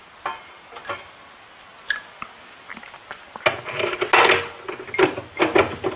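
Metal clinking and knocking as a short round metal bar is worked into a lathe's three-jaw chuck: a few light clicks at first, then a burst of clattering from a little past halfway, loudest about four seconds in.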